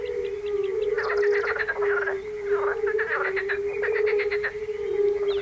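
Chorus of many European fire-bellied toads (Bombina bombina), their low 'oop' calls overlapping into a steady pulsing hum. Repeated bursts of faster, higher rattling calls sound over it.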